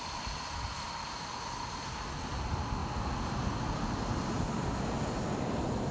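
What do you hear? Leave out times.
Dassault Rafale jet engines running hard on a take-off roll, a loud rush with a pitch that climbs as the jet speeds past.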